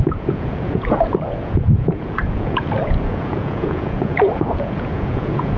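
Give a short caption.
Lake water lapping and slapping against the side of a small boat in irregular little splashes, with wind rumbling on the microphone.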